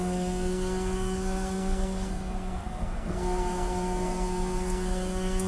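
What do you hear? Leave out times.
Race car engine heard from inside the cockpit at full throttle, its pitch climbing steadily through each gear.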